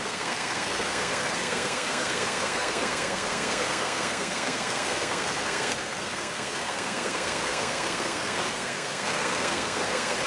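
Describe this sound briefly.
Steady rushing of running water, even and unbroken, with a few slight dips in level.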